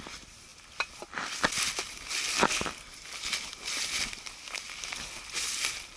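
Footsteps through dry leaf litter and tall ferns and weeds: leaves and stems rustling against legs and clothing, with irregular crackles and snaps underfoot.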